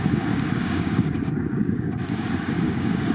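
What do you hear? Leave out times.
A fast pilot boat running at speed: engine drone mixed with the rush of its bow wave and wake. The sound is a steady, loud rushing that starts after a brief dropout and grows slowly louder as the boat comes close.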